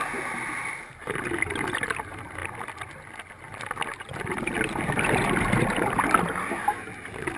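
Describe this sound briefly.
A scuba diver breathing underwater through a regulator.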